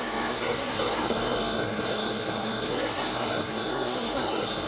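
Haas CNC lathe running with its spindle turning during a hand-jogged facing cut on the end of the part: a steady, even rushing noise with a faint high whine.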